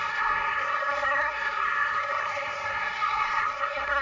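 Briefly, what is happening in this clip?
German two-tone emergency sirens on fire engines, several sounding at once and out of step, each stepping steadily between a high and a low note.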